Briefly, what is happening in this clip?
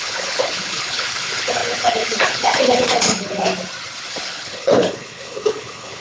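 Metal tongs scraping and stirring vegetables frying in a steel kadai, with sizzling.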